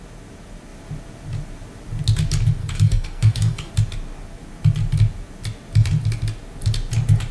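Typing on a computer keyboard: quick, irregular runs of keystrokes that start about one and a half seconds in.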